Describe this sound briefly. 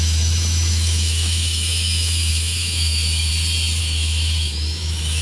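A loaded dump truck's diesel engine rumbling steadily as it drives away over the gravel road.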